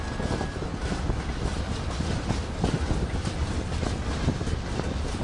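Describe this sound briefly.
Freight wagons of a shunting train behind a ChME3 diesel shunter rolling along the station tracks, wheels clicking and knocking over rail joints in a steady, dense rumble.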